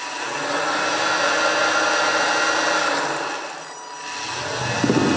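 Arduino-driven electric motor of an art installation pumping air in and out of plastic shopping bags in a breathing rhythm. Its whirring swells and fades on a cycle of about four seconds, with the plastic crinkling as the bags move.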